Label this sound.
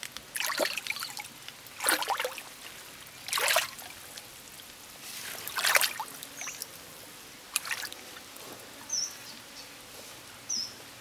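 water splashing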